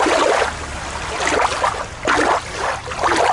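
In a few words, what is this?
water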